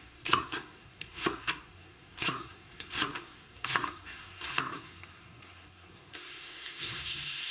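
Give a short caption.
Hot oil sizzling in a non-stick frying pan while a wooden spatula scrapes and stirs.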